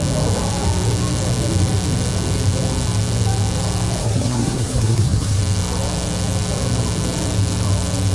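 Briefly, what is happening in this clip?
Steady electrical mains hum with a stack of buzzing overtones, under faint, indistinct talking.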